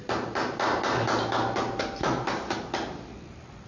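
Hand claps in a steady rhythm, about four a second, stopping about three seconds in.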